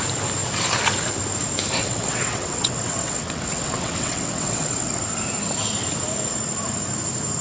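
Insects trilling steadily in one continuous high note, with a few faint brief rustles.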